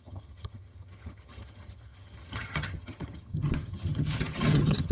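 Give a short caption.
Clothing rubbing and brushing against a phone's microphone.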